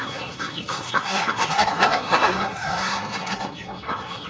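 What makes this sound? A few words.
geese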